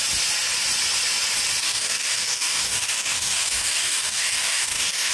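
Fire-tube steam boiler venting steam from its top fittings: a steady, loud hiss.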